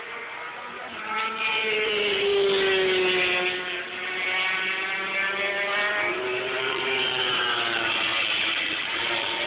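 MotoGP racing motorcycle engines at high revs as bikes pass, the pitch sweeping down and then climbing again with gear changes and throttle. Loudest about two to three seconds in.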